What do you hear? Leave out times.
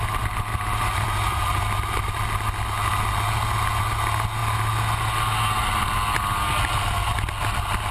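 Rotax Max 125 single-cylinder two-stroke kart engine heard onboard at speed.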